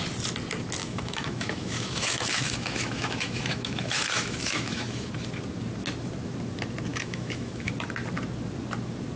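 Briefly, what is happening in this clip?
Hot Wheels blister pack, a plastic blister on a cardboard card, being crinkled, bent and torn open by hand. It comes in irregular bursts of crackling and ripping.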